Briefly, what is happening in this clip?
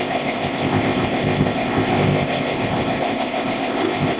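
Metal lathe running steadily, turning a propeller shaft with a welded-on universal-joint yoke clamped in its chuck: an even motor and gear hum.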